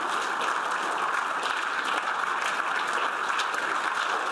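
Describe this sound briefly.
A large audience applauding, a dense, steady, unbroken ovation of many people clapping at once.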